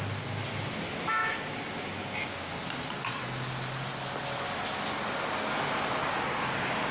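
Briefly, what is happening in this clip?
Street traffic ambience: a low drone of cars passing, rising and falling.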